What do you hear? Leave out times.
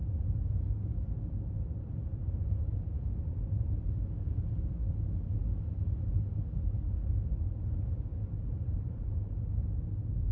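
Vehicle driving on a snow-covered highway, heard from inside: a steady low rumble of tyres and engine.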